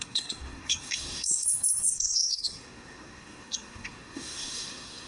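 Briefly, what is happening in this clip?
Baby Indian palm squirrel calling.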